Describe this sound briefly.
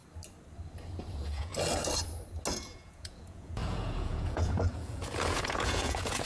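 Foil and paper packaging crinkling, rustling and tearing as coffee bags are opened and handled, in irregular bursts.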